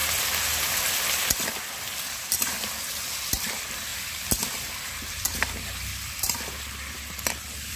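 Potato and papaya pieces with spices sizzling in hot mustard oil in a pan, while a spatula stirring them knocks against the pan about once a second.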